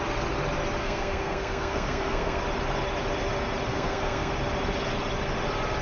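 Steady city street traffic: a constant rumble of vehicle engines and tyres with a steady engine hum under it.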